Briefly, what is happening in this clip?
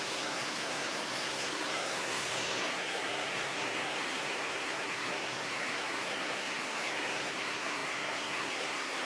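Heavy monsoon rain falling steadily, with water pouring off the roof edge just overhead.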